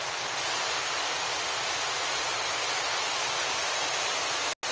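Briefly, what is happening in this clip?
Rain-swollen canal floodwater rushing in a steady torrent of noise.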